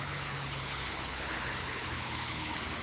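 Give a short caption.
Road traffic going by: motorcycles and cars passing one after another, their engine notes rising and falling as they approach and pass.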